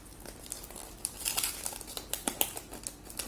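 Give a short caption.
Wrapper of a 2018 Topps Fire baseball card pack crinkling and rustling as the pack is handled and pulled out of the hobby box, in irregular bursts of crackle.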